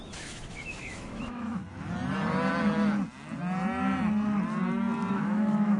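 A herd of cattle lowing, with many overlapping moos starting about one and a half seconds in.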